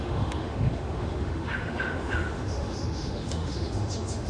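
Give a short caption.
Birds chirping and calling in short, repeated notes.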